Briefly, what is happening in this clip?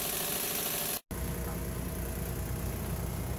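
Air-powered paint can shaker agitating a clamped gallon can of paint.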